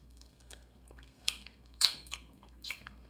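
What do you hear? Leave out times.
Wet mouth sounds of sucking and smacking at a sticky plum hard candy.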